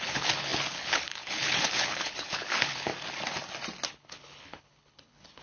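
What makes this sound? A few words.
paper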